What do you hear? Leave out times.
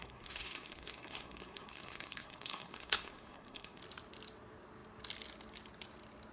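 Small plastic toy-accessory wrapper crinkling and tearing in scattered bursts as it is opened by hand.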